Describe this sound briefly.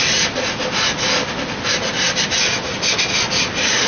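Fingertips rubbing soft chalk pastel into rough, textured drawing paper: faint, repeated short blending strokes.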